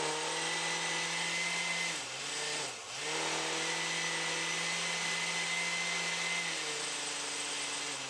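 Countertop blender motor running, blending fruit, milk and carob syrup into a smoothie. It hums steadily, briefly slows and dips about two and a half seconds in, then picks back up, and settles to a lower pitch for a couple of seconds near the end before rising again.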